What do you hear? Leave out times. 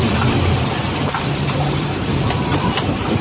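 Steady low hum of road traffic and vehicle engines, with a few sharp clicks of a metal ladle and spatula against an iron omelette pan.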